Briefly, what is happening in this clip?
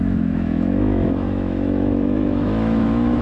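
Dirt bike engine running under riding load, its pitch rising and falling as the throttle is rolled on and off.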